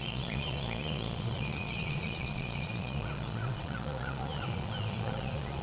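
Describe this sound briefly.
Wild turkeys gobbling, over songbirds chirping and trilling again and again, with a steady low hum underneath.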